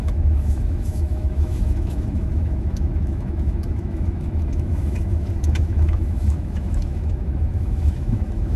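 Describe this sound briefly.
Steady low rumble, with a faint steady hum above it and no distinct events.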